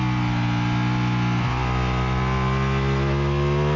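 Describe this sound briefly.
Ducati superbike engine at high revs on a fast lap, climbing in pitch and dropping sharply at each upshift, several times over.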